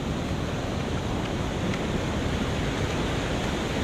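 Steady wash of sea surf breaking against rocks, with wind rumbling on the microphone.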